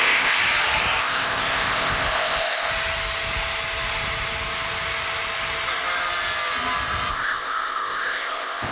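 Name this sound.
angle grinder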